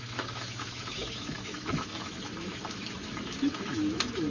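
Raw shrimp frying in hot oil in a pan: a steady sizzle broken by sharp, irregular pops and crackles of spattering oil.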